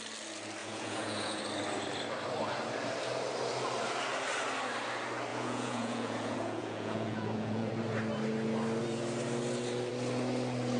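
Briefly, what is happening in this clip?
A pack of racing trucks' diesel engines running hard as they pass, a loud deep drone of several engine notes that rise and fall together.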